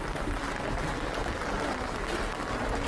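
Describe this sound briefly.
Light rain falling and dripping: a steady, dense, irregular patter of small drops.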